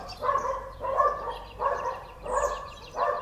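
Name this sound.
dog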